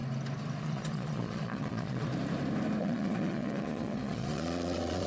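A 1965 fire truck's big gasoline engine running under way in low gear, slowly growing louder as the truck drives past. About four and a half seconds in, a hiss of chained tyres churning snow joins it.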